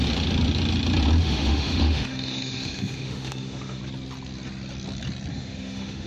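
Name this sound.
boat engine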